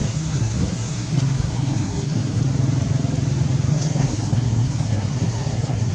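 A motor engine running steadily: a low, even rumble with rapid pulsing.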